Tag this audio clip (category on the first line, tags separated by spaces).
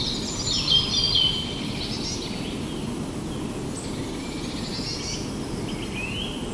Soundscapes > Nature
alice-holt-forest phenological-recording